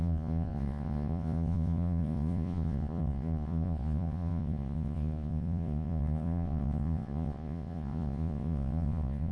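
Studebaker M29 Weasel's six-cylinder engine running steadily as the tracked vehicle drives along, a continuous low drone with a slight rise in level about one and a half seconds in.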